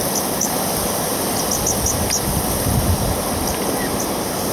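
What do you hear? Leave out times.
Savanna ambience: a steady background hiss with scattered short, high-pitched chirps from small animals in the bush.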